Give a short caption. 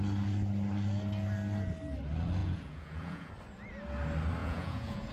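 Heavy diesel trucks running as they drive past on sand.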